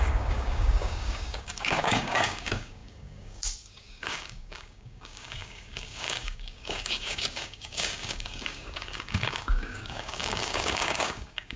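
A padded mailer envelope being slit open with a pocket knife and unpacked: irregular bursts of crinkling and tearing packaging, with paper packets rustling near the end.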